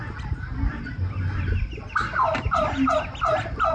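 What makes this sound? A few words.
guineafowl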